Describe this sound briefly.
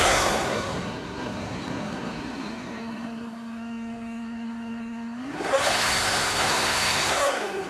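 Electric supercharger on a test bench, driven by an LMT 3080 motor on an MGM 30 kW controller, running with a steady motor whine whose pitch steps up and down as it is throttled.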